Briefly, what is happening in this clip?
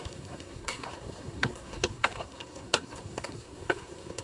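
Metal spoon clinking and scraping against a large aluminium cooking pot as cuttlefish pieces are stirred, in irregular sharp clicks, over steady wind noise on the microphone.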